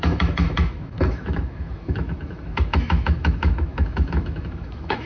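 Plastic slotted spatula stirring thick schezwan sauce in a non-stick pan: a quick, irregular run of clicks and taps, starting about half a second in and thinning out near the end.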